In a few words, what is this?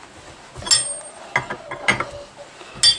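hand tool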